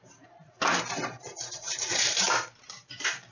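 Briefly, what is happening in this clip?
Stack of trading cards being handled, the cards sliding against one another with a dry rustle.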